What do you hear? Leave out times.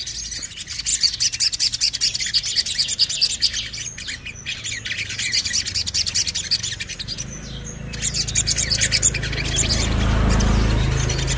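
Male olive-backed sunbird singing: bursts of fast, high-pitched chattering trills separated by short pauses.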